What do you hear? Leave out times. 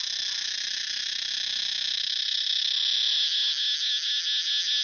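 Cicadas calling very loudly in a continuous, high-pitched buzz.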